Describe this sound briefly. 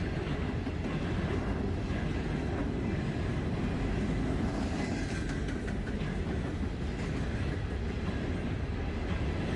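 Freight train of open-top coal hopper cars rolling steadily past, a continuous rumble with the steel wheels clacking over the rail joints.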